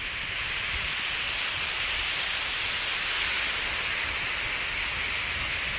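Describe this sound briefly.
Ocean surf.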